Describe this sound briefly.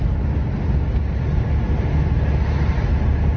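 Steady low rumble of engine and tyre noise heard inside the cabin of a moving Toyota Innova.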